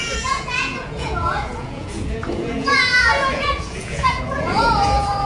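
Children's high-pitched voices calling out and shouting at play, with the loudest burst a little over halfway through.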